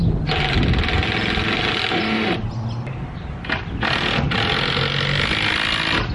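Cordless drill driving screws to fasten a wooden roof bracket under the eave: two runs of about two seconds each, with short trigger blips in between and near the end.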